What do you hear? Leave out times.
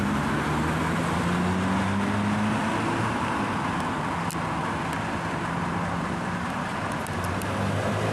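Electric train running, heard from inside the car.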